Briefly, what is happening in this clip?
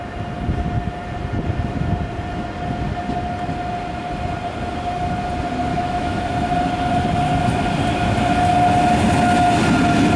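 ICE 3 high-speed electric train moving slowly through a station, with a steady electric whine over the running noise.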